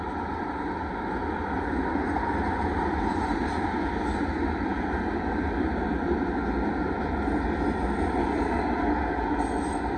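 Freight train cars rolling past close by: a steady, continuous noise of steel wheels running over the rails as tank cars and then autorack cars go by.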